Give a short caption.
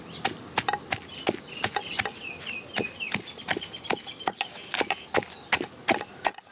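Wooden pestle pounding grilled eggplant, shallots, garlic and chilies in a clay mortar.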